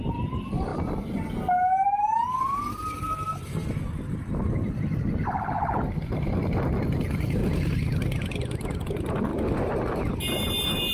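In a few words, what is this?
siren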